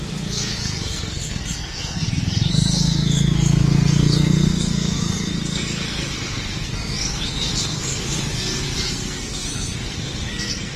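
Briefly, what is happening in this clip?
Many contest songbirds chirping and whistling over one another in a dense chorus.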